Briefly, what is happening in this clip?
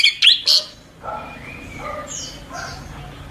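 Chestnut-capped thrush (anis kembang) singing.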